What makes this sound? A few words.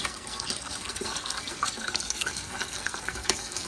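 running water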